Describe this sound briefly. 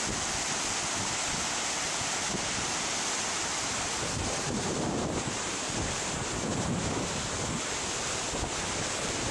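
Steady rush of whitewater river rapids, with wind on the microphone.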